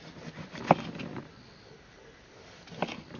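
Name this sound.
knife chopping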